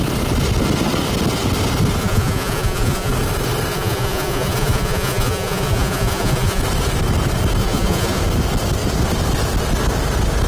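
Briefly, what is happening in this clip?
Norfolk Southern SD70ACe diesel locomotive passing with a steady heavy rumble.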